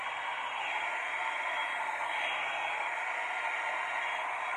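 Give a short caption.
Revlon One-Step hair dryer and volumizer (a hot-air brush) running steadily: a continuous rush of blown air with a fan-motor whine.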